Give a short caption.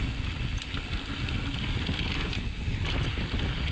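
Wind buffeting the microphone of a camera riding along on a mountain bike descending a dirt forest trail, a constant low rumble with the bike's frequent rattles and clicks over bumps.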